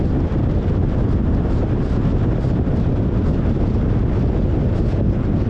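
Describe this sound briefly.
Steady road and wind noise from a Tesla Model Y Long Range driving along, a constant rushing with most of its weight low down.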